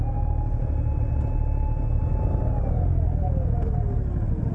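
Emergency vehicle siren wailing: one long high tone that holds for almost three seconds, slides down in pitch and starts again at the very end. A steady low rumble runs underneath.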